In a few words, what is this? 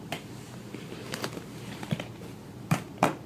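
plastic balls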